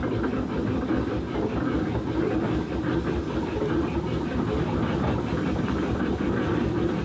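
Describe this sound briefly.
Steam road engines running as they move along the road, their motion and gearing giving a fast, even clatter.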